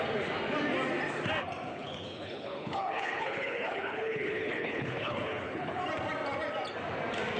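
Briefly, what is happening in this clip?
Live gym sound of a basketball game: a ball dribbling on a hardwood court, with players' and spectators' voices in a large gymnasium.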